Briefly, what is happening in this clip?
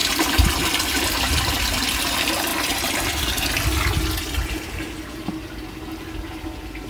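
Water pouring and splashing into a plastic fish tank.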